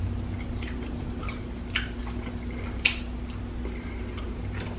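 A man chewing a mouthful of food close to the microphone: faint mouth clicks throughout, with two sharper clicks about two and three seconds in.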